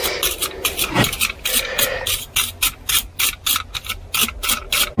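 Wire brush scrubbing the end of a freshly notched PVC pipe in quick back-and-forth strokes, about four a second.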